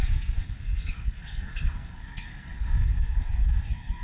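Wind buffeting the microphone in uneven gusts, strongest at the start and about three seconds in, with birds squawking and chirping over it and a steady high whine.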